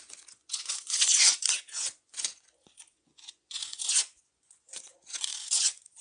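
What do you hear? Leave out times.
Dry, papery skins of yellow onions being peeled and torn off by hand and with a knife, close to the microphone: irregular crackling tears with short pauses between them.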